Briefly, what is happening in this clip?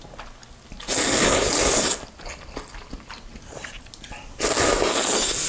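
Close-miked eating: a mouthful of kimchi is chewed with many small crisp crunches.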